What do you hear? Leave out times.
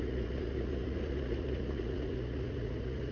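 Small Honda scooter engine running steadily while riding.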